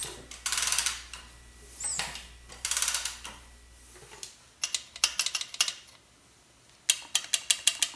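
Soft hiss swelling about every two seconds. From about halfway, two runs of quick, light metallic clicks as the tappet adjusters on the Vincent Rapide's valve gear are worked and the clearance checked by hand.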